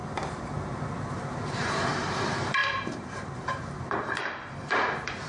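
Pencil scratching on walnut, then several sharp wooden knocks as walnut rails are picked up and set down on a perforated MDF work table.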